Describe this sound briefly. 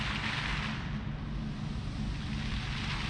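Outdoor city-street background noise.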